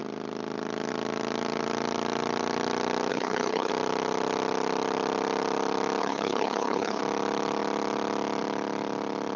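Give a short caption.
The 900cc parallel-twin engine of a Triumph Bonneville Scrambler 900, running through an aftermarket 'VW pipes' exhaust while the bike is ridden.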